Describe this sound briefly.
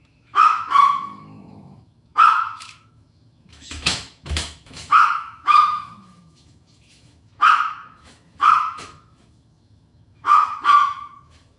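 Chihuahua barking repeatedly.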